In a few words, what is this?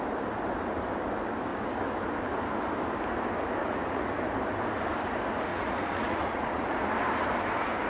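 train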